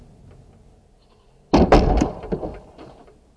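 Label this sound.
car interior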